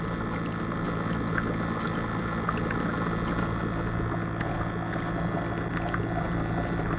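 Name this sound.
water bubbling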